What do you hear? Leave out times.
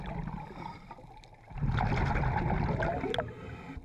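Scuba regulator exhaust bubbling underwater as a diver breathes out.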